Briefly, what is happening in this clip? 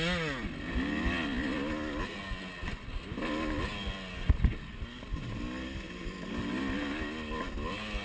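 Yamaha YZ two-stroke dirt bike engine revving up and falling off again and again as the throttle is worked on a trail ride, over a steady low wind rumble. One sharp knock late on.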